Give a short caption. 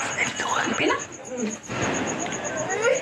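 Low, scattered voices.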